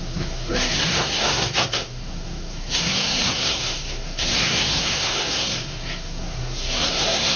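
Electric motor spinning a wire brush wheel with a steady hum, while the suede of a tan combat boot is pressed against it in several scrubbing passes of a second or so each, giving a loud scratchy hiss. The wheel is roughing up and cleaning the suede nap.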